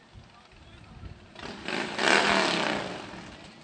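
A vehicle passing faintly, swelling up to a peak about two seconds in and then fading away.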